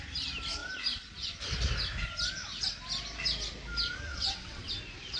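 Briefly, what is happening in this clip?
A baya weaver colony calling.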